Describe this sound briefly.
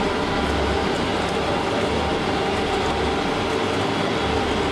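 Olive-oil mill machinery running with a steady, dense mechanical noise as the malaxer's metal paddles turn through crushed olive paste.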